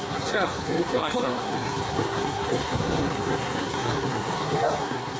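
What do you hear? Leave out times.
Motorcycle engine running and wind rushing over the microphone as the bike rides along a road, with short snatches of a man's voice over the top.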